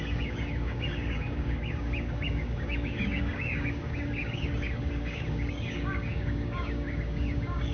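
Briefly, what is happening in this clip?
A dense chorus of many birds, likely waterbirds over tidal flats, giving short high calls that overlap without a break.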